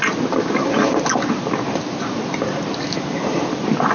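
Two people chewing jelly beans: faint, scattered mouth clicks and smacks, more of them in the first second and near the end.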